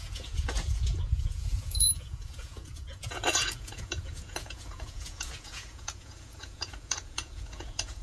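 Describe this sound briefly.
Metal hand tools clinking and knocking against the parts of a walk-behind tractor's small diesel engine as it is worked on: scattered light clicks with a few louder knocks.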